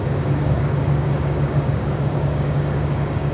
Place Victor Hugo, Toulouse, France - Cold Chamber
Cold Chamber Motor Engine
Captation : Zoom H4n4